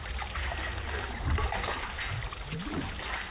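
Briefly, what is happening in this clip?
Water splashing and trickling, with a few small knocks.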